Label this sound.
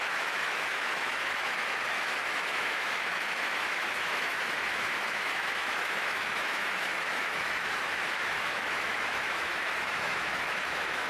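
applause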